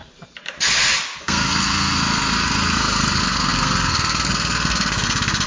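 Air-over-hydraulic pump driving a hydraulic bead breaker, pressing a skid steer tire's bead off its steel rim: a short blast of air hiss about half a second in, then a rapid, steady chatter.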